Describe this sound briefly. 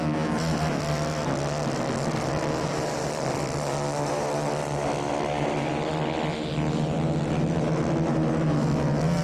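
Several racing kart engines running together, their pitch rising and falling as the karts accelerate out of corners and back off into them.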